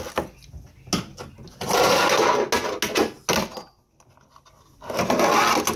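A fingerboard rolling and rattling across a grip-taped ramp, with sharp clacks as its deck and trucks strike the ramp during tricks. The rolling stops for about a second around three and a half seconds in, then starts again.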